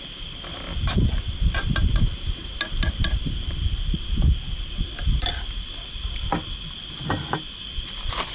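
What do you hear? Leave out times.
Food prep by hand.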